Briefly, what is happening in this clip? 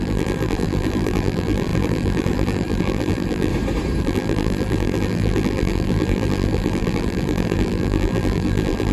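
Covered hopper cars of a grain train rolling past, a steady low rumble and clatter of steel wheels on the rails.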